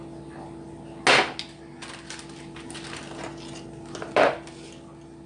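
Two sharp knocks of objects put down on a tabletop, about three seconds apart, the first as a drinking glass is set down; quieter clicks and the rustle of a plastic detergent packet and measuring spoon being handled in between.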